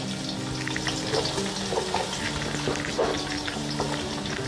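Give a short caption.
Freshly added sliced onions sizzling in hot oil in a pot, a steady hiss with scattered small crackles and pops.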